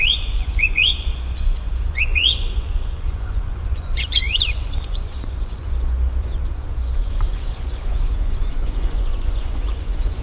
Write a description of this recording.
a very talkative bird sitting on one of the pine trees displaying its wide range of calls.